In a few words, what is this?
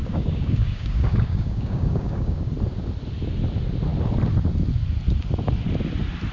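wind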